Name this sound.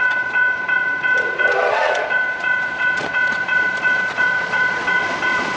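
crossing bell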